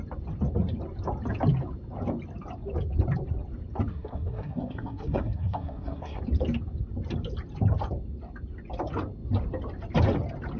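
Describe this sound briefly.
Small waves lapping and slapping irregularly against the hull of a drifting small boat.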